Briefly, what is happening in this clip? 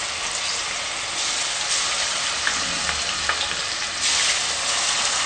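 Hot oil sizzling steadily in a kadai as marinated cauliflower pakoda pieces deep-fry, with a few sharp clicks scattered through.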